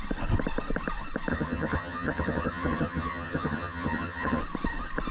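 Spinning reel being cranked, giving a fast, uneven run of clicks, several a second.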